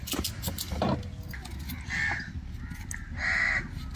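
Crows cawing a few times, about a second apart, in the second half. Before that, sharp knife clicks and scrapes as a radish is peeled, the loudest click about a second in.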